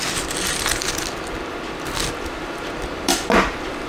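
Serrated knife sawing through the crisp fried crust of a nori-wrapped chicken piece on a wooden cutting board, crackling, with two sharp knocks near the end.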